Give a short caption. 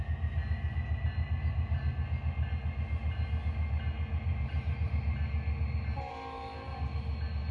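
Onboard sound system of an MTH HO-scale BNSF SD70ACE model locomotive playing a diesel prime mover's steady throbbing rumble.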